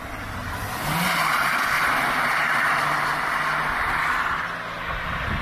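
A BMW drift car's engine held high in the revs with its rear tyres skidding on the tarmac, getting loud about a second in and fading over the following seconds as the car slides by.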